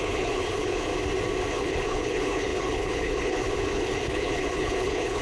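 Steady whirring hiss of a fan running, with an even hum under it, unchanging throughout; one faint click about four seconds in.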